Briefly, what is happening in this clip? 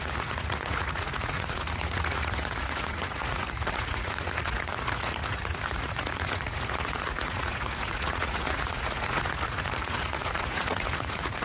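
Steady rain falling on a wet street, a dense patter of drops.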